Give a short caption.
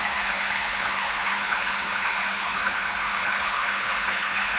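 Hair dryer running steadily: a constant rush of air with a low hum.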